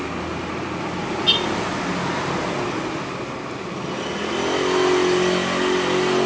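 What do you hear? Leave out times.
Steady background motor-vehicle traffic noise.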